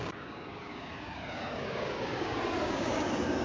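Fighter jet's engines at full power, heard as a whoosh with a sweeping, phasing sound that slowly grows louder as the jet passes. A few sharp clicks come near the end.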